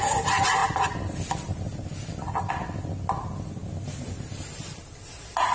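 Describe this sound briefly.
A metal spoon scraping and tapping against a small nonstick saucepan while stirring sugar as it melts into caramel.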